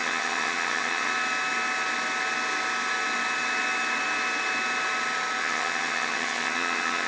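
Laser engraver on a CNC machine running a rotary-axis engraving: a steady whir with a high whine from the laser module's fan and the stepper motors, the whine breaking off briefly a little after six seconds.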